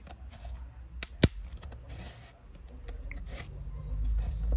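Plastic speaker grille of a radio cassette being pressed and handled: scattered light ticks, with two sharp clicks close together about one and a half seconds in, over a low rumble.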